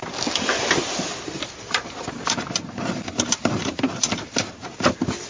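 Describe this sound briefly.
Hands fitting a serpentine belt in an engine bay with the engine off: irregular clicks, taps and knocks of the belt and tools against pulleys and parts, over steady rustling and rubbing.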